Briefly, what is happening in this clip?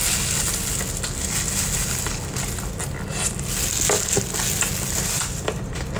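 Close-miked eating sounds of glazed braised pork ribs being bitten and chewed: wet, sticky smacks and small crunchy clicks.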